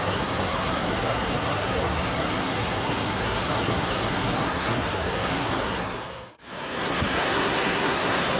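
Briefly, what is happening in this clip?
Steady rushing of a mountain river.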